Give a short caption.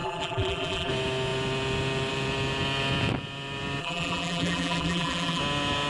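Rieju SMX 50cc two-stroke moped engine under hard acceleration through the gears on the stock exhaust, heard from on the bike.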